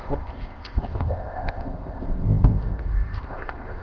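Water sloshing and gurgling around an action camera held at the surface and dipped under, with scattered sharp splashes and a low steady hum underneath.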